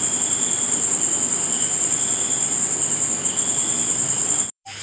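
Crickets chirping: a steady high-pitched trill that pulses evenly, briefly cut off near the end.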